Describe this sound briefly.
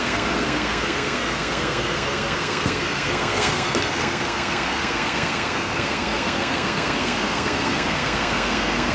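Steady background hiss of room noise, like a fan or air conditioning.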